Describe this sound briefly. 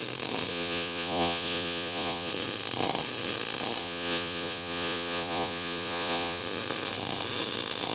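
MIG/MAG welding arc burning steadily, the torch dragged (pull technique) along a tube joint: an unbroken crackling hiss.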